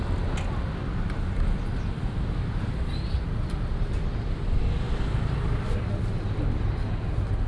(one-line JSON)
{"title": "龍安黃昏市場, Taoyuan Dist. - Walking in the traditional market", "date": "2017-07-15 18:08:00", "description": "Walking in the traditional market, Traffic sound", "latitude": "24.99", "longitude": "121.28", "altitude": "102", "timezone": "Asia/Taipei"}